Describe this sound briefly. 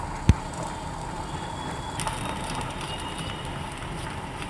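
Bread slices frying in ghee on a hot pan: a steady sizzle with scattered sharp pops and clicks.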